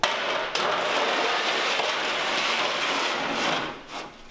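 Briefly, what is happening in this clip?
Steel loading ramp sliding in its steel slider channels under a truck bed.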